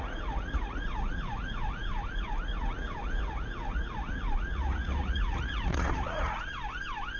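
Police car siren on a fast yelp, rising and falling about three to four times a second over engine and road rumble. About five and a half seconds in comes one loud crash: the police car running into the back of the fleeing car after it slammed its brakes on. The road rumble then drops away while the siren keeps going.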